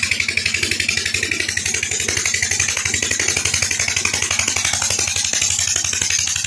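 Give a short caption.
Petter diesel engine running steadily as it drives a tube well pump, a continuous low chugging, over a hiss of rushing water.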